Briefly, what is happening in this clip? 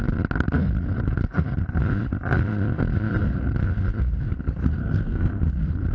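Wind rumbling on the microphone of a snowboard-mounted action camera, loud and steady.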